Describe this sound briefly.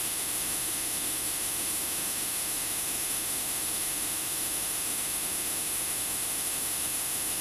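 Large sawmill log band saw running, a loud, steady, high-pitched noise that does not change.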